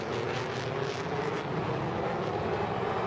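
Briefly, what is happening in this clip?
Military jet flying low overhead, a loud engine rumble over a cheering stadium crowd.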